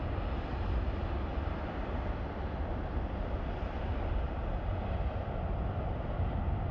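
Airbus A340-300's four CFM56 turbofan engines at take-off power during the take-off roll: steady, loud jet noise, strongest in the low end.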